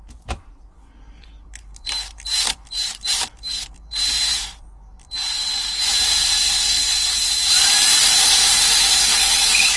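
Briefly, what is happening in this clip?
Cordless drill drilling out the rivet that holds a die-cast toy car's base: a few short trigger bursts.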